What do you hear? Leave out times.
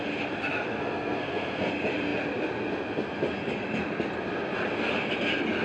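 Freight cars of a mixed Norfolk Southern train rolling past: a steady rumble and clatter of steel wheels on the rails.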